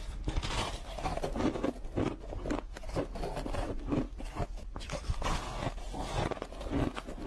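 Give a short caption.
Close-miked crunching and crackling bites of frosty freezer ice, many quick sharp crunches one after another.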